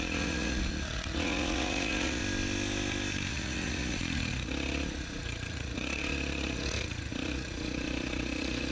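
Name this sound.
dirt bike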